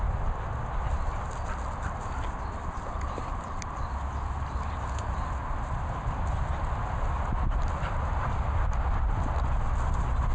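Dogs running and playing on grass, their paws thudding on the turf, over a low rumble of wind on the microphone. The thuds grow louder and more irregular near the end as a dog gallops close by.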